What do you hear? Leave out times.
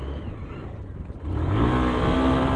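Hero Karizma ZMR motorcycle's single-cylinder engine running on a steep dirt descent.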